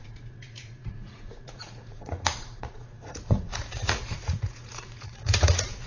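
Plastic shrink-wrap crinkling and tearing as it is peeled off a sealed box of trading cards, in irregular crackles with the loudest burst about five and a half seconds in.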